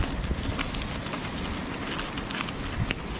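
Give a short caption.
Mountain bike tyres rolling over a loose gravel and stone road: a steady crunching noise peppered with small crackles and pops of stones.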